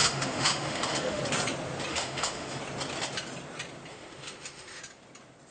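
Flight-type dishwasher's pegged conveyor running, with many irregular sharp clinks of china plates against each other and the pegs as they are lifted off and stacked. The whole sound fades out gradually.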